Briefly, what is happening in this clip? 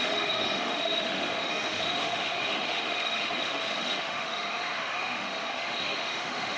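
EMD WDP 4 diesel locomotive with its 16-cylinder two-stroke engine idling at the tail of a moving passenger train, a steady engine run with a constant whine over the noise of the train rolling on the rails, slowly fading as it moves away.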